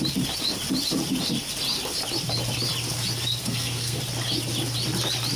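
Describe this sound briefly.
A crowded brood of ducklings peeping, many short high peeps overlapping without a break, with the patter of their feet on plastic sheeting and straw.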